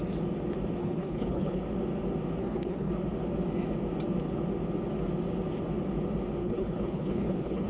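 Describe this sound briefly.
Steady cabin drone of an Airbus A319 airliner taxiing, heard from a window seat over the wing: jet engine hum and rumble with faint steady tones, holding an even level.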